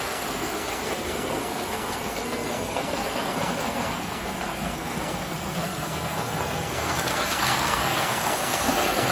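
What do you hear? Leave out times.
Model electric trains, including ALCO diesel models, running on three-rail metal track.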